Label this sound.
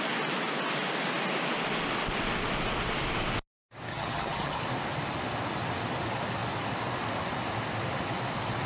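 stream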